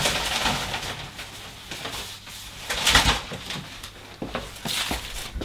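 Newspaper rustling and crumpling as it is folded up and laid out, in a few irregular swishes, the loudest about two and a half seconds in.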